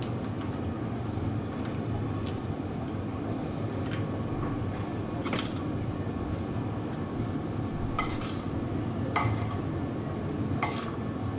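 Spoon stirring sandwich filling in a bowl, with several sharp clinks of the utensil against the bowl, most of them in the second half.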